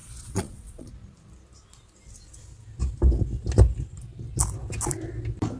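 Scattered small clicks and knocks as a screw and screwdriver are worked into the plastic pulsator hub at the bottom of a washing machine tub, with a denser run of knocks in the second half.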